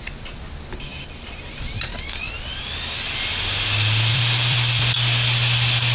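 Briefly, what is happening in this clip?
An opened Samsung hard disk drive powering up.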